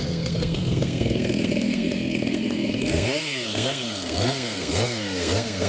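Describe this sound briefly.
Two-stroke Stihl chainsaw running at full throttle through a thick trembesi (rain tree) log, its engine pitch wavering as the chain bites into the wood.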